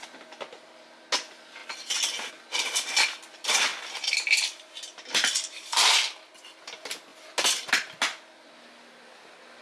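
Small hard objects clinking and clattering as they are handled and set down: a run of sharp knocks and short rattles that stops about eight seconds in. A steady low electrical hum runs underneath.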